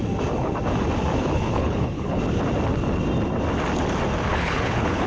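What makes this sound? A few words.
siren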